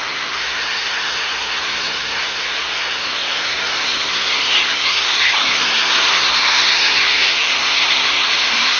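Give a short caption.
Model trains running on the layout's metal track.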